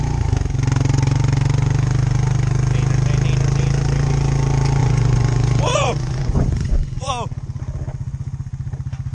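Four-wheeler (ATV) engine running steadily under load while towing a sled through snow. About six seconds in it eases off into a lower, choppier running note as it slows.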